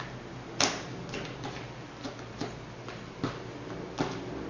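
Sticky white borax-activated slime being pressed on a wooden tabletop and pulled off the fingers, giving irregular sharp clicks and small pops, roughly two a second.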